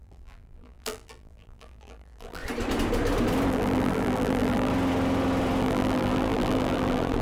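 Briggs & Stratton Quantum lawn mower engine starting about two and a half seconds in, running at a steady pitch for about five seconds, then dying away near the end. The engine speed is set too slow after a bend of the governor linkage.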